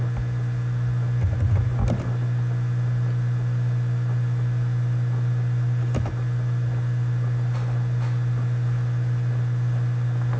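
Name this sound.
computer keyboard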